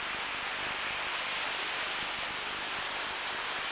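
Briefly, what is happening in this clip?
Sea waves breaking on a sandy shore.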